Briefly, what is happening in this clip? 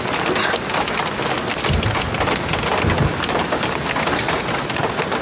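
Rain falling during a thunderstorm.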